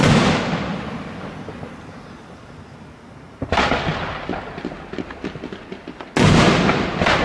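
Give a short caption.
Aerial firework shells bursting one after another.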